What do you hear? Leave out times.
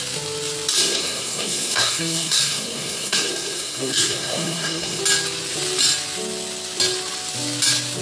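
Shrimp sizzling in a stainless steel wok over a steady frying hiss, while a metal spatula stirs and turns them.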